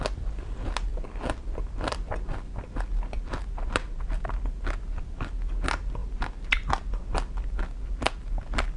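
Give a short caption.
Close-up crunching and chewing of frozen chocolate bars: many sharp cracks as the hard chocolate breaks between the teeth, with chewing in between.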